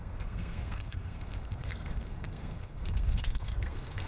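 Keys jangling and footsteps on asphalt, with scattered light clicks over a low rumble; the clicks and rumble grow a little louder near the end as the pickup's door is opened.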